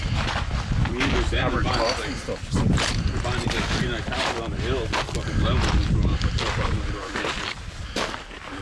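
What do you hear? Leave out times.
Footsteps crunching over loose rock scree.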